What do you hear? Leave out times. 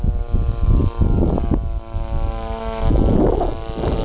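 Model airplane's 26cc gasoline engine converted to run on nitro (glow) fuel, running steadily in flight as the plane passes low overhead.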